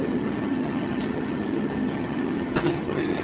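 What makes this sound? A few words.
wrench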